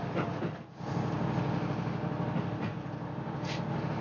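HB-E300 series hybrid train running slowly out of the station, with a steady low hum from its engine and drive. A few sharp clicks from the wheels crossing points come through, one near the start and two near the end.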